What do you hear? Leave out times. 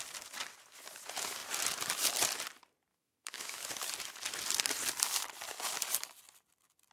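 A sheet of newspaper being handled and crumpled.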